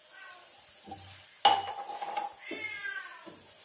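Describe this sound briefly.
Several drawn-out animal calls that fall in pitch, with a sharp knock or two of metal kitchenware in between.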